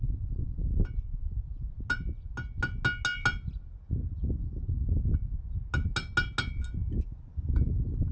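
Bright ringing metal clinks in two quick runs, about seven strikes two seconds in and about five more some six seconds in, from a metal tool tapping on the outboard's propeller hardware, over a steady low rumble.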